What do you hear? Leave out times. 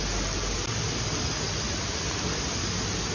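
Steady sizzling hiss of shrimp cooking on a hot stone slab over a wood fire.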